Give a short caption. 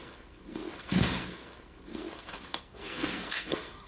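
Slime squished by hand, with scattered sticky crackles.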